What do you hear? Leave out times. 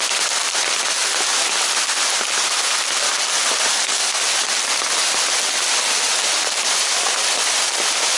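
Steady rain falling on forest leaves, with many separate drops ticking.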